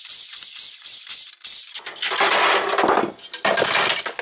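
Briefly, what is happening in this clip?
A run of workshop handling noises as computer parts and fans are fitted into an aluminium briefcase: clattering, scraping and rustling with sharp clicks.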